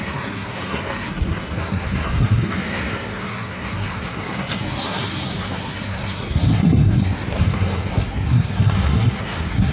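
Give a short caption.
Outdoor ambience: wind rumbling on the microphone in gusts.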